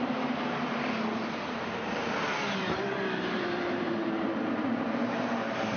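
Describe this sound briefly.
Seat Leon Supercopa race cars' turbocharged four-cylinder engines running at racing speed, the engine pitch sliding down and back up as the cars pass along the track.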